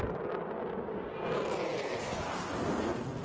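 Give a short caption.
Fighter jet flypasts.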